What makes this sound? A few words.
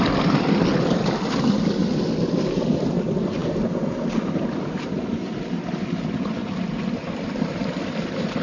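creek water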